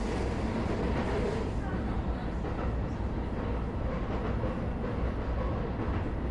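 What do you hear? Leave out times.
Sotetsu commuter train running at about 55–60 km/h, heard from inside the carriage.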